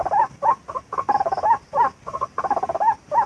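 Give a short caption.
White-breasted waterhen (ruak-ruak) calling, a chain of rapidly repeated croaking notes.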